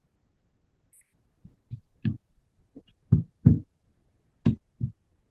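Irregular clicks and soft taps picked up by a video-call microphone, about a dozen of them. They start about one and a half seconds in after near silence, and the loudest come in the middle.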